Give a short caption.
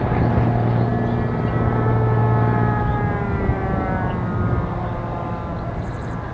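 Kaos 60 radio-control model airplane flying at a distance, its motor a faint drone whose pitch slides up and down as the plane passes and turns.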